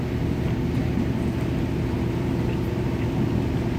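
Steady hum of a large drum fan running: a low drone with a faint constant tone above it.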